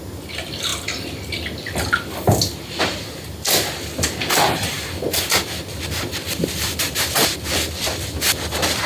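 Wet splashing and dripping as diluted cleaning solution is slopped and wiped over rubber floor mats to soak them, in irregular splashes with a few louder ones.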